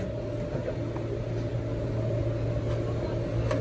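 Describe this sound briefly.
Steady electric hum of a Matsui plastic hopper dryer and its blower.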